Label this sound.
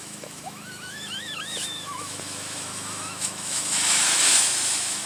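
leaves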